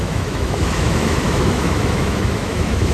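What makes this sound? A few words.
wind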